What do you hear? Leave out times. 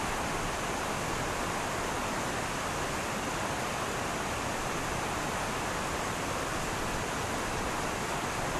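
Waterfall pouring into a pool: a steady, even rushing of falling water.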